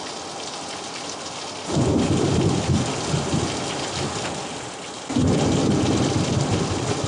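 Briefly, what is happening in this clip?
Steady rain with two claps of thunder.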